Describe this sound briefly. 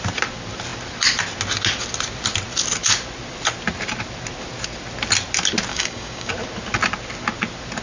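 Irregular small clicks and taps of plastic and metal parts inside an opened HP 250 G5 laptop: ribbon-cable connector latches being worked and the cooling fan being unclipped and lifted off the motherboard.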